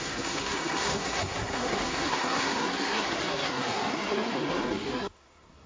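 Diesel Red Hen railcar 405 running past close by, its engine and wheels on the rails building in loudness. The sound cuts off abruptly about four and a half seconds in, leaving faint wind.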